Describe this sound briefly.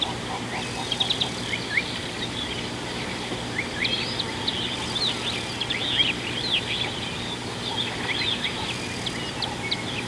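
Wildlife chorus of many short, high chirps and quick trills, scattered irregularly, over a steady low hum.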